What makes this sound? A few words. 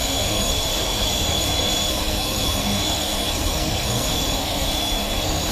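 motor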